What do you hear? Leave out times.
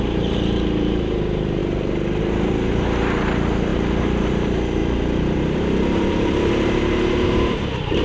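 Rental go-kart's engine running at high revs through a lap, loud and close to the microphone.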